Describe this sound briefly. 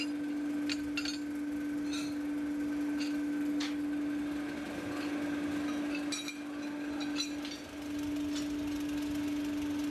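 Electric blower feeding a brick-and-mud forge, running with a steady hum of one pitch.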